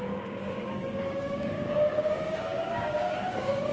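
Tokyu 7700 series electric train pulling away from a station, its VVVF inverter and traction motors giving a whine that rises steadily in pitch as it accelerates, drops back and climbs again near the end, over the rumble of the wheels.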